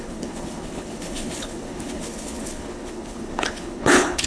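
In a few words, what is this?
plastic bag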